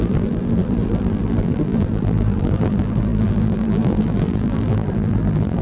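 Bass boat's outboard motor running at a steady pitch while the boat travels, with wind buffeting the microphone.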